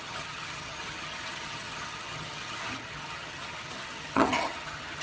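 Keerai (leafy greens) being dry-fried without oil in a kadai: a faint steady sizzle, with a spatula scraping through the greens against the pan, most plainly a little before the end.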